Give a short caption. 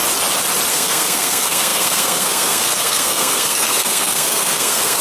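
A steady, even hiss like heavy rain or rushing water, with faint scattered ticks.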